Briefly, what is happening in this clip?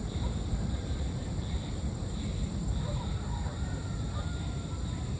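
Outdoor evening ambience: a steady low rumble, with insects droning and chirping in a high, faintly pulsing band.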